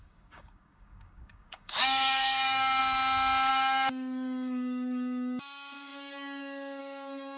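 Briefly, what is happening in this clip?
A small electric motor, such as a power tool's, whining at one steady pitch.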